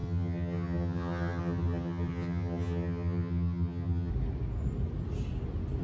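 NABI 40-LFW hybrid-electric transit buses pass close by in street traffic with a steady low engine rumble, and a brief hiss about five seconds in.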